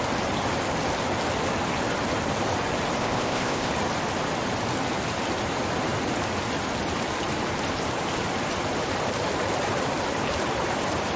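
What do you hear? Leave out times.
Heavy, torrential rain falling steadily as a dense, even hiss.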